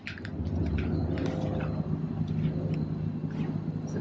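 Steady low rumble of road traffic with an engine-like hum, coming up about half a second in and holding level, with a few light clicks of handling on top.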